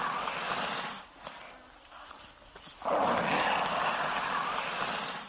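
Komodo dragon hissing: two long, breathy hisses of about two and a half seconds each. The first is already under way at the start and fades about half a second in; the second begins about two and a half seconds in. The sound cuts off about a second before the end.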